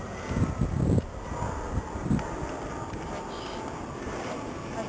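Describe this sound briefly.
Wind rumbling on the microphone.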